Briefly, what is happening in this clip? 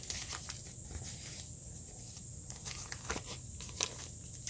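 Clear plastic comic-book sleeve crinkling and crackling as it is handled, in quiet scattered rustles and clicks.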